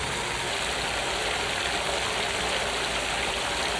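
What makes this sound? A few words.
fountain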